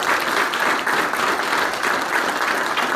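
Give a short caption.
Audience applauding.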